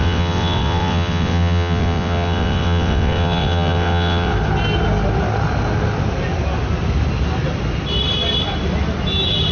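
Street ambience: steady traffic rumble with indistinct voices of people nearby.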